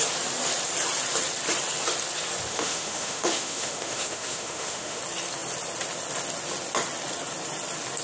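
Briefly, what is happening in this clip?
Chopped tomatoes and onion masala sizzling in oil in a wok while being stirred with a steel spoon, the tomatoes being sautéed down until soft. The steady frying hiss carries a few sharp clicks.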